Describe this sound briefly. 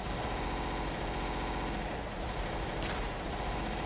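Belt-fed machine gun firing in long continuous bursts.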